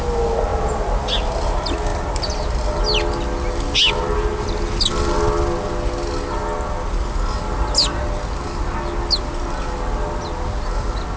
Tempelhofer Park, Berlin - sparrows in a rose hip bush
fluttering sparrows in a rose hip bush, Sunday churchbells, a sound system in the distance
(Sony PCM D50, DPA4060)
12 October 2014, 11:00